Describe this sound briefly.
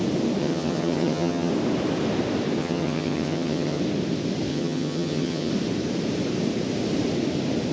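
Ocean surf breaking on a sandy beach.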